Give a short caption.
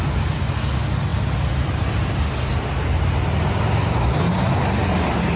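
Street traffic ambience.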